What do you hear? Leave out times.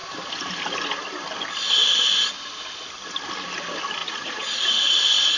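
Underwater.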